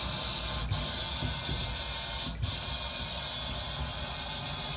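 Exploradome shutter automation motor running steadily, driving the cable spools as the observatory dome's shutter closes, with a single click about four and a half seconds in.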